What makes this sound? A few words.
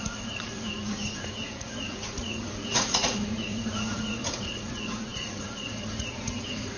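chirping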